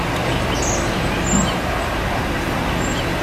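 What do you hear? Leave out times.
Steady outdoor background hum.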